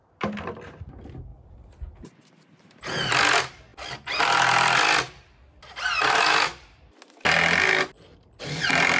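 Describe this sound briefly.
Cordless impact driver driving screws into the wooden panels at the metal corner brackets.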